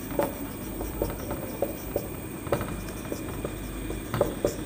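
Marker pen writing on a whiteboard: faint, irregular squeaks and taps of the pen strokes as a line of handwriting goes down.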